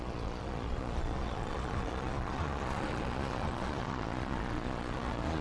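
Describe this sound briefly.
Street ambience.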